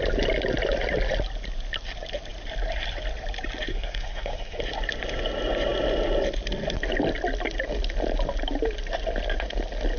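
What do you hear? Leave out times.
Water sloshing and gurgling around a camera held underwater, with scattered small clicks.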